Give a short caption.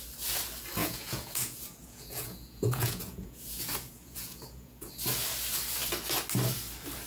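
Bubble wrap and a cardboard box rustling and crinkling as sneakers are handled, with scattered knocks of shoes being set down.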